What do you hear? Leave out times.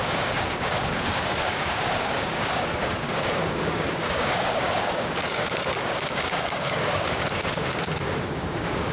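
Steady rushing noise like wind or surf, swelling and easing slowly.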